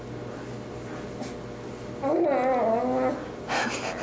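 A baby vocalizing: one drawn-out, wavering whine of about a second, starting a little past halfway, with a short breathy sound just after. Before it, only low room tone.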